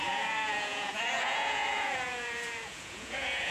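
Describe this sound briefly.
Sheep in a pen bleating: three long, wavering calls one after another.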